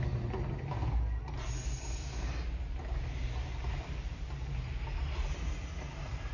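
Mirage volcano attraction erupting: a deep, steady rumble under whooshing bursts of gas flame, with a sharp hiss about one and a half seconds in.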